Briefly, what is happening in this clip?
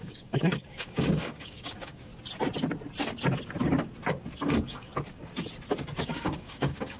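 Irregular clicks, knocks and light clatter of metal pliers and a spring hose clamp as the drain hose is worked back onto the plastic drain-pump outlet of a top-load washer.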